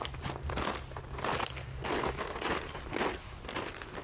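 Footsteps crunching on gravel and stony ground, a few irregular steps a second.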